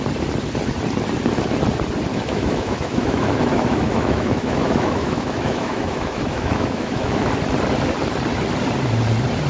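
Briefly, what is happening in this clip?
Heavy rain pouring onto a paved road and sidewalk, a dense, steady hiss that holds at an even level throughout.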